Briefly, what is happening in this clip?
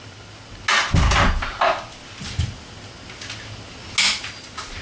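A bathroom door being handled and shut.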